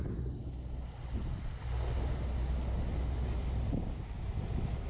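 Wind buffeting the microphone over the steady low rumble of a fishing trawler's engine and the rush of its propeller wake as the boat steams along.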